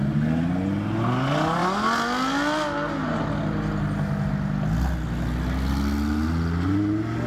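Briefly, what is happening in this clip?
Supercar engines revving and accelerating hard in a string of short clips, the exhaust note rising and falling in pitch over and over.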